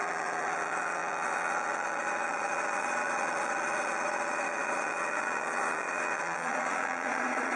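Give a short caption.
Deckel FP2NC milling machine running a 2-inch indexable insert face mill through 6061 aluminum, a 0.200-inch-deep cut at 1200 RPM and 21 inches per minute feed: a steady, loud machining drone of several tones over a hiss.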